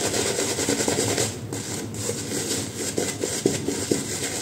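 Omega Roma Colosseo shaving brush scrubbing lather into a three-week beard: a soft, rapid bristly rubbing, with a brief pause about one and a half seconds in.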